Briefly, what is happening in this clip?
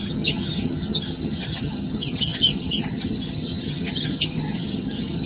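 Young Aseel chicks peeping.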